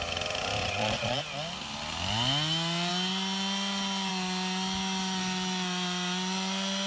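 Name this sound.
chainsaw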